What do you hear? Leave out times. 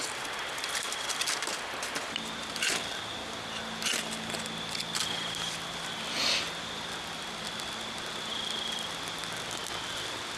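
Dry sticks snapping sharply, three loud cracks among smaller clicks and leaf rustling, as campfire kindling is gathered and broken; later a small wood campfire crackling. A steady high-pitched whine sits in the background throughout.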